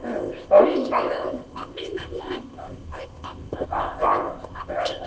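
Dogs vocalizing during rough play: a string of short yips and whines that bend up and down in pitch.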